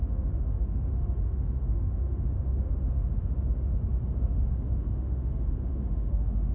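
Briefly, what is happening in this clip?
Car driving at road speed: a steady low rumble of engine and road noise.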